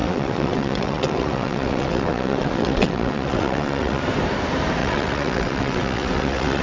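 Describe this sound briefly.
Road traffic and wind rushing over a bicycle-mounted action camera's microphone, a steady loud noise. There are a few short knocks.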